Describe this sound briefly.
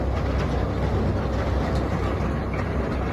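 Concrete batching plant running on a test run: its mixer and machinery give a loud, steady mechanical noise with a dense rattle, while the truck mixer waits under the discharge outlet.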